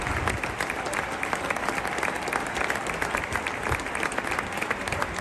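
Large stadium crowd applauding.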